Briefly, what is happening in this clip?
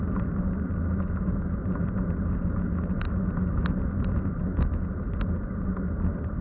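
A motor vehicle running along steadily, its engine and road noise making a constant low hum, with many small scattered clicks through it.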